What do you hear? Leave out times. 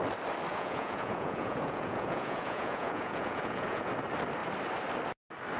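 International 2510 tractor's gas engine running as the loader tractor drives about on gravel, with wind buffeting the microphone.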